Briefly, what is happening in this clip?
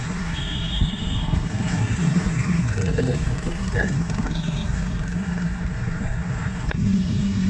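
Busy city street traffic heard from inside a moving car: a steady rumble of engines and tyres from the surrounding cars, motorcycles and auto-rickshaws, with a few short horn toots now and then.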